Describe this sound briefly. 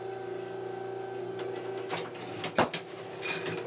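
Automatic clay-target trap machine humming steadily.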